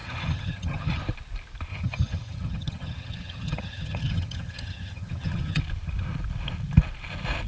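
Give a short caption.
Low, uneven rumbling of wind and movement on the camera's microphone, with a few sharp clicks and knocks.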